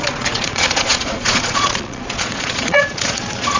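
Supermarket self-checkout: packaging and shopping bags crinkling and rustling, with scattered clicks and knocks. A little over two and a half seconds in comes one short, loud checkout beep.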